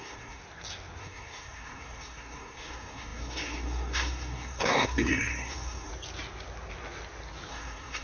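Steady high-pitched chirring of late-summer crickets and other insects, with light footsteps on a leaf-littered dirt path and one brief loud scuff a little past the middle.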